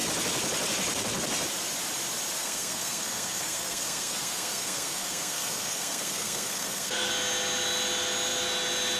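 CH-47 Chinook tandem-rotor helicopter running on the ground: a dense, rapidly pulsing rush of rotor and turbine noise. The noise steps down slightly about a second in. Near the end it gives way to a steady whine of several tones, as heard inside the cabin.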